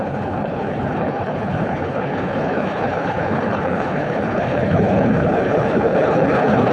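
Steady wash of sea surf along a rocky shore, slowly growing louder.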